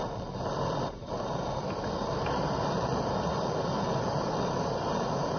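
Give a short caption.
Blowtorch flame burning steadily against an aluminium throttle body, heating it to soften the threadlocker on a stuck grub screw.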